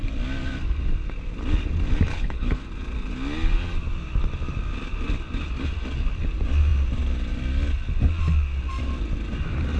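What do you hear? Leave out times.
Dirt bike engine revving up and falling back over and over as it is ridden through a tight trail, the pitch climbing sharply several times. Knocks and rattles from the bike over rough ground, with a heavy low rumble on the microphone.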